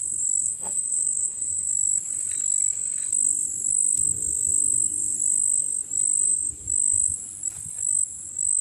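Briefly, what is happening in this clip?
High-pitched insect chorus, crickets or cicadas, trilling steadily with a pulsing beat. Low rumbles come and go beneath it.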